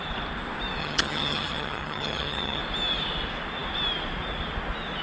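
A small bird calling with a run of short, high chirps that drop slightly in pitch, over a steady outdoor background hiss. A single sharp click comes about a second in.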